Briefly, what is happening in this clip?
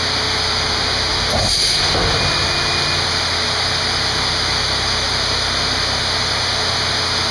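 A granite CNC machine's steady hiss.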